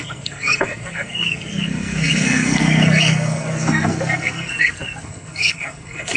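Chickens clucking, loudest between about two and four seconds in, with short chirps from small birds and a few sharp clicks.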